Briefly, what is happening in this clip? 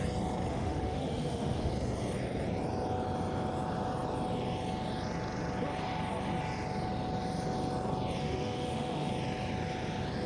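Helicopter running: a steady, loud rotor and turbine noise with a constant whine.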